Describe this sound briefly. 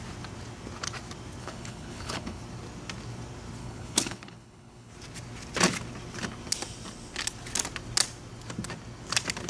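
Empty plastic water bottle crinkling and clattering in fits as a puppy chews and paws at it in a plastic kiddie pool, with scattered sharp clicks.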